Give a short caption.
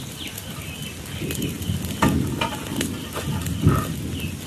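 A small heap of dry stalks burning.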